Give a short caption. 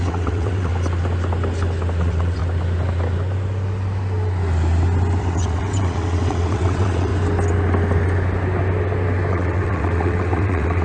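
Engine of a small earthmoving machine running steadily with a deep hum.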